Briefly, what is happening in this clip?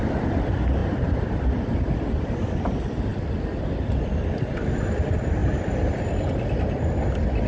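Steady wind rush on a chest-mounted camera's microphone and the rumble of a bicycle rolling along a city bike lane.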